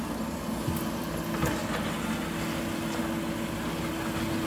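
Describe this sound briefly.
Mahindra EarthMaster SX90 backhoe loader's diesel engine running steadily while it works. A few sharp knocks and clatters of gravel and the bucket against stone come through over it.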